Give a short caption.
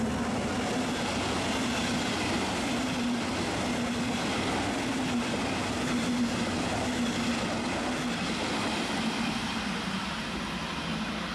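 Double-deck regional train passing close by at speed on an electrified main line: wheels running on the rails with a steady low hum.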